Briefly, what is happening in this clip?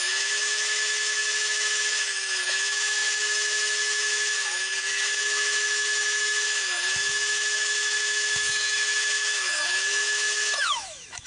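Metabo TS 254 table saw motor running steadily with a high whine.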